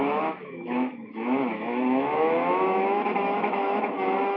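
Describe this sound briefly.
Four- and six-cylinder demolition derby car engines revving hard in short rising bursts.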